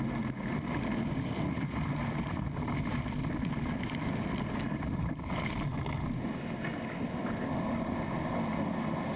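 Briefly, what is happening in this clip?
Steady low rush of water and spray streaming past a wakeboard as it is towed across a lake, picked up by a camera mounted on the board, with some wind on the microphone.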